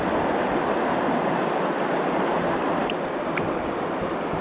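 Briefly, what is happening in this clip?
Steady rush of fast-flowing river water.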